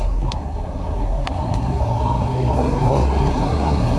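Class 150 diesel train's underfloor engine heard from inside the carriage: a steady low rumble whose engine note rises and grows louder about a second in as the train pulls away slowly. One sharp click about one and a half seconds in.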